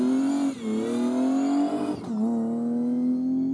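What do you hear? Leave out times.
Rally car engines accelerating hard, the pitch climbing and dropping back at each gear change.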